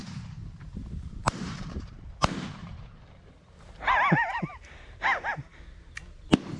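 Four shotgun shots, sharp cracks with an echo trailing after each: three about a second apart, then a louder one near the end. In between come two short, wavering animal calls about a second apart.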